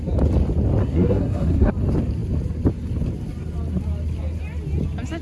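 Strong wind buffeting the microphone on the open deck of a sailing catamaran under way: a steady, heavy low rumble. Two brief sharp clicks come about one and a half and two and a half seconds in, and voices start near the end.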